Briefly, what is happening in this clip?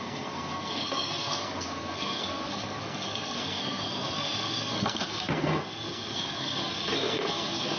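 Knife and hands working a giant clam open.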